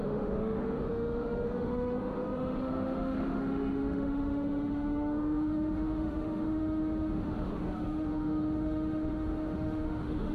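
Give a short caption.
Kawasaki Ninja ZX-25R's inline-four engine running at high revs under way, heard with rushing wind.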